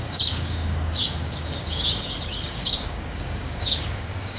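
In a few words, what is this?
house sparrow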